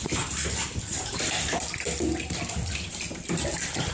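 A Colombian gold tegu thrashing in bathwater as it tries to climb out of the tub: irregular splashes and sloshing throughout.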